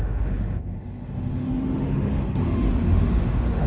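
Low, steady rumble of road traffic, with a vehicle engine's hum in the middle.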